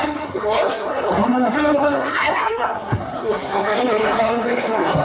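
Spectators' chatter and shouting, many voices overlapping at once, with a couple of drawn-out calls. A few short sharp knocks sound through it, one about halfway through and one near the end.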